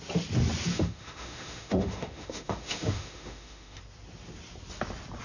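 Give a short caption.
Scattered knocks and clicks.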